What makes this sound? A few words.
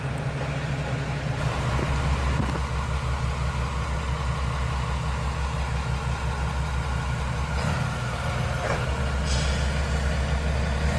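diesel railcar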